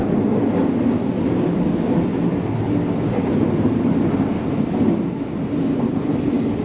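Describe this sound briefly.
CP 1557, an MLW-built Alco-engined diesel locomotive, running steadily at the head of the train, with wheels clattering over the rail joints. It is heard close up through an open doorway of the carriage right behind it.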